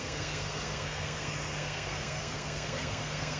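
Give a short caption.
Steady interior hum and hiss inside an EN57AKM electric multiple unit's passenger car, with a constant low drone from the train's onboard equipment and no rail-joint clatter.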